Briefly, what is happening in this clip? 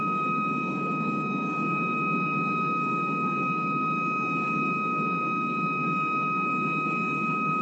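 The hydro dam's warning alarm sounding one steady, unbroken high tone, the signal that more water is about to be let through the dam, over the constant rush of the river.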